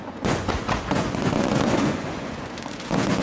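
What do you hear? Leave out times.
Aerial fireworks bursting.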